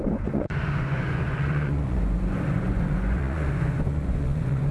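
UAZ-469 off-roader's engine running steadily under load as it pushes through a shallow icy ford, with water and ice churning around the tyres. The sound changes abruptly under a second in.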